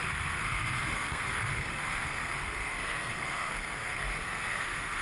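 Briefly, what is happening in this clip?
Skis carving down hard, frozen corduroy.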